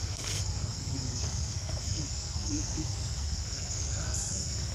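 Forest ambience: a steady high insect drone, with a short high chirp repeating about every second and a half over a low rumble, and a single sharp click under half a second in.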